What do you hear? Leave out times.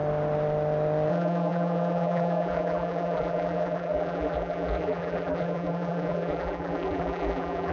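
Motorcycle engine running steadily at freeway cruising speed under wind rush, its note drifting slightly up and down.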